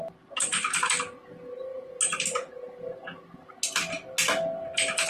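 Computer keyboard being typed on in several short bursts of keystrokes with brief pauses between them.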